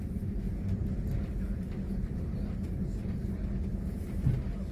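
Diesel multiple unit running along the line, heard from inside its front cab: a steady low rumble of engine and wheels on rails with a steady hum. There is a brief louder bump about four and a half seconds in.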